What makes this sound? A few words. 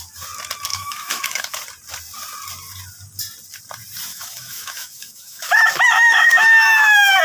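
rooster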